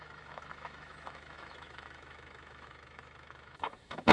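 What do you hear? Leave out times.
Panel van's engine running steadily.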